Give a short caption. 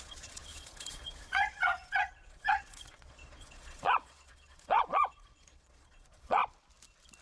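Podenco hunting dogs barking on a hunt: two quick runs of short barks.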